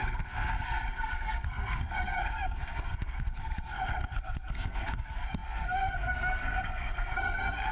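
Radio-controlled crawler truck driving through snow, heard from a camera mounted on it: a steady, wavering whine from its motor and gears over a low rumble, with scattered knocks as it bumps along.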